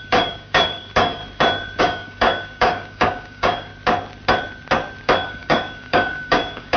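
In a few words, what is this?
mortar and pestle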